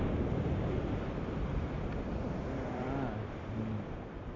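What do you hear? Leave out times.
Sea surf breaking and washing over a rocky shore.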